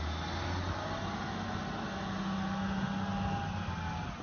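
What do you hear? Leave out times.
Cat 950F II wheel loader's diesel engine running as the machine is driven.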